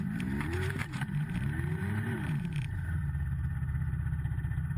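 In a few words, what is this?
snowmobile engine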